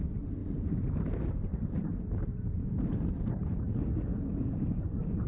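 Wind buffeting the microphone of a camera on a moving bicycle: a steady, loud low rumble.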